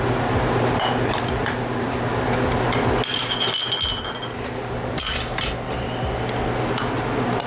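Stainless steel espresso filter baskets clinking and knocking against each other and the portafilter as they are handled and fitted. There are a dozen or so separate metallic clicks and knocks, and one brief metal ring after about three seconds.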